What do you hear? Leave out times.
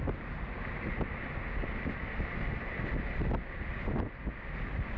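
Wind rushing over the microphone of a moving vehicle, over a steady low rumble, with frequent short knocks and buffets.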